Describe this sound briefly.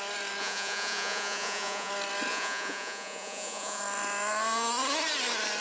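Traxxas 3.3 nitro RC truck's two-stroke glow engine idling steadily.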